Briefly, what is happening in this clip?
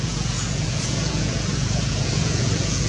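Steady low background rumble.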